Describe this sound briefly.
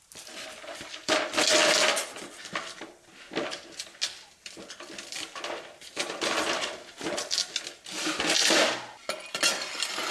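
Aluminium mill-track parts, bolts and roller chain being handled during assembly: irregular metallic clinks, rattles and scrapes.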